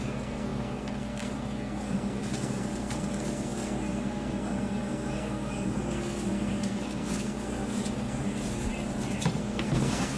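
A steady low hum with a few sharp knocks close together near the end.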